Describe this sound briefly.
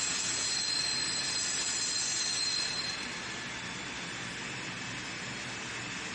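Steady machinery noise of a factory workshop.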